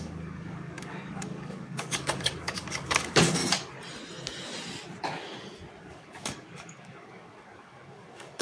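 Plastic clicks and knocks from a Philips RM 170 mono cassette player being handled. A low steady hum ends with a loud click about three seconds in. The sound cuts out to silence near the end.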